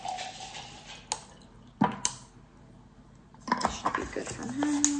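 Coffee pouring from a plastic bottle into a glass, its pitch rising as the glass fills, then a few light clicks and one sharp knock about two seconds in as the bottle is handled and set down.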